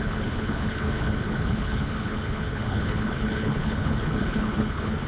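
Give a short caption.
A model plane's motor and propeller hum steadily under heavy wind rush on the onboard camera's microphone, with a thin high whine above them.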